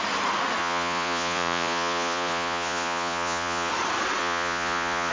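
Steady road traffic noise, with a low vehicle engine hum joining about three and a half seconds in.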